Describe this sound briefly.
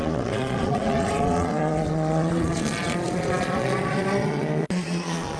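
Engines of several JAF F4 formula race cars running around the circuit, their notes falling and rising in pitch over and over as they go through the gears.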